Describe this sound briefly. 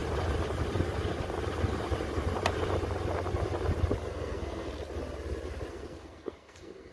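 Motorcycle ride.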